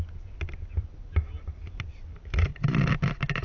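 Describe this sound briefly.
Scattered sharp clicks and knocks over a steady low rumble.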